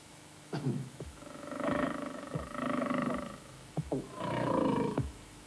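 A lion growling: a short sound about a second in, then two longer growls lasting about a second each.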